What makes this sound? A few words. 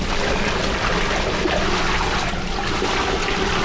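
running water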